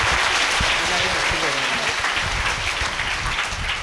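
Audience applauding, the clapping fading away over the few seconds, with faint voices beneath it.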